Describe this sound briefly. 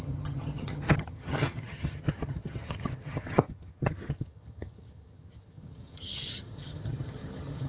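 Handling noise from a phone being picked up and set in place: scattered knocks, clicks and scrapes against a steady low hum.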